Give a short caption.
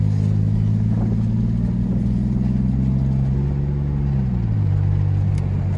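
Dodge Durango's swapped-in V6 engine pulling the truck away, heard from inside the cabin.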